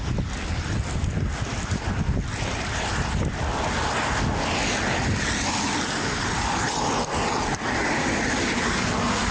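Wind buffeting a phone's microphone in a low rumble, over the steady noise of road traffic that swells about halfway through.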